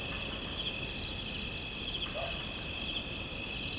介達國小, Zhengxing, Jinfeng Township - Night school
Night school, Dog barking, Frog croak, Bugs, traffic sound
Zoom H2n MS+XY